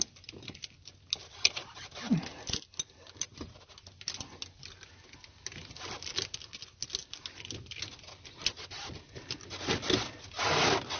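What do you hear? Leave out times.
Trygg studded steel tractor tire chains being handled and hooked together: heavy links clinking and rattling against each other in irregular bursts with short pauses.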